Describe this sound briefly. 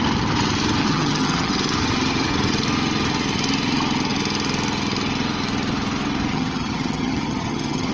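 Motoblock (walk-behind tractor) engine running steadily in first gear as it drives through a deep puddle.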